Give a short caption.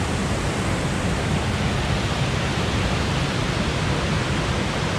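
Waterfall pouring into a rocky gorge: a steady, even rush of falling water with no change in level.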